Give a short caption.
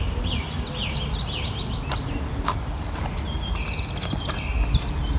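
A small songbird singing two phrases of quick, high, repeated falling notes.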